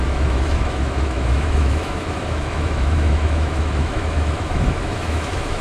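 Chinese diesel air heater burning steadily at its exhaust: a low, uneven combustion rumble under a steady hiss. The burner is firing cleanly again as it burns off leftover whiskey fuel.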